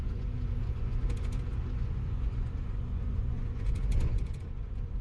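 Ashok Leyland 1214 truck's diesel engine running at cruising speed with road noise, heard from inside the cab. A few short cab rattles come about a second in and again near four seconds.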